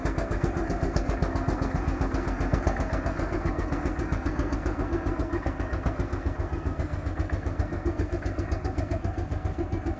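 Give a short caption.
Hofherr vintage tractor engine running as the tractor drives slowly, its exhaust beating out a rapid, even rhythm of pulses.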